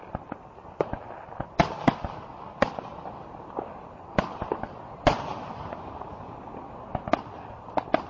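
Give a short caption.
Aerial fireworks shells bursting in an irregular, continuous run of sharp booms and pops over a steady background din.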